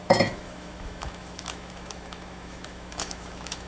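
A small hard object set down on a tabletop with one sharp knock and a brief ring, then a few faint clicks and rustles as paper, fabric and quilting tools are handled.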